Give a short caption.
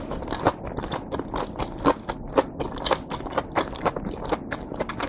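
Crunching and chewing of a breaded, deep-fried cheese pork cutlet.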